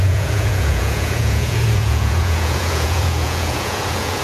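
A loud, steady low rumble with a faint hiss above it, easing off slightly near the end.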